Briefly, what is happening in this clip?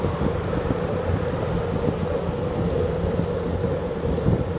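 Wind rushing over a bike-mounted action camera's microphone while riding at about 30 km/h: a steady, dense buffeting noise heavy in the low end.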